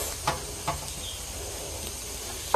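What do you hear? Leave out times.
Fingers rubbing ghee over a metal tray, giving a few light taps and scrapes.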